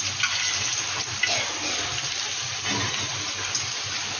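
Hilsa fish frying in hot oil in a frying pan, a steady sizzle with a few light clicks.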